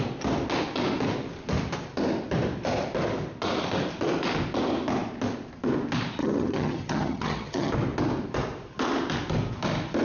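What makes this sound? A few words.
hand strikes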